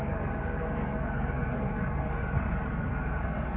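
Helicopter flying overhead, a steady drone made of several even tones that holds without change.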